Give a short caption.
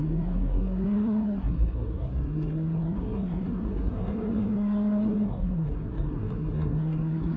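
Cabin sound of a 2006 BMW 118i's 2.0-litre four-cylinder petrol engine with automatic gearbox. It starts as steady engine and road rumble while driving.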